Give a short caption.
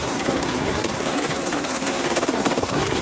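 Sikorsky UH-60 Black Hawk hovering low overhead with an external sling load: the steady, even noise of its rotors and twin T700 turboshaft engines.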